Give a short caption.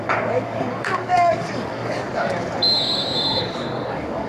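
Shouting voices and a few sharp claps or knocks.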